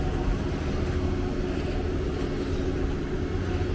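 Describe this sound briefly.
A steady low engine hum with a constant pitch, running without a break or change in loudness.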